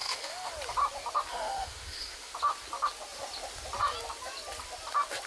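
Chickens clucking, with short scattered calls and one brief rising-and-falling note about half a second in, over a low rumble.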